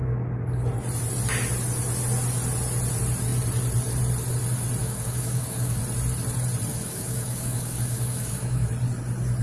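Water running through an LPG instantaneous water heater and out of the shower, a steady rushing hiss with a low hum under it. About half a second in, a high, fine hiss from the heater's electric igniter sparking starts, and it stops near the end. The ignition system is working, but the burner does not light because no gas is reaching it.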